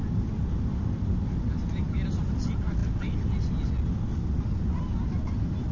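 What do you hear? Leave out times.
Cabin noise of an Airbus A380 airliner during its landing approach.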